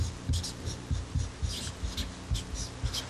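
Felt-tip marker writing Chinese characters on a sheet of paper: a quick run of short squeaky strokes, each with a light tap of the pen, several a second.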